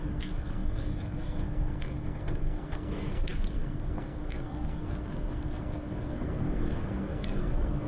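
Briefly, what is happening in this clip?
Close-miked chewing and biting of sauce-coated fried chicken, with scattered sharp clicks and crunches of the coating, over a steady low hum.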